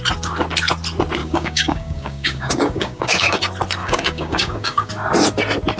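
Wet eating sounds of small abalone in red chili oil: rapid lip smacks, sucking and chewing clicks, thickest in the second half.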